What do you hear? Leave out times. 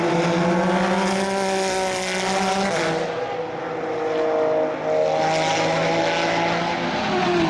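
Porsche GT3 RSR racing cars' flat-six engines running hard through corners, pitch climbing with each gear and dropping on lifts and downshifts.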